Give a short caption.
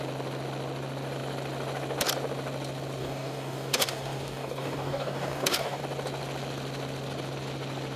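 Rifle shots fired from a helicopter over a steady drone of rotor and engine.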